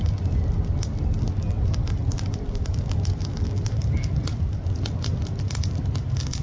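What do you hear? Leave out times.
Burning charcoal crackling and popping in a grill.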